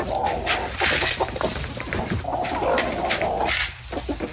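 Backyard chickens clucking as they feed, with two short stretches of rustling as treats are tossed from a bucket onto the ground.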